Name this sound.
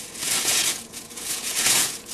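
paper packaging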